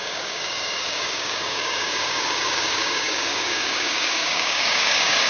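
Radio-controlled scale 500E model helicopter in flight, coming closer: a steady rushing noise, mostly high-pitched, growing louder throughout.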